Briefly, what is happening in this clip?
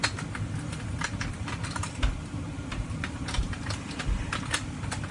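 LEGO Technic parts clicking and tapping as they are handled and pressed into a model truck's chassis: a faint, irregular scatter of small plastic clicks.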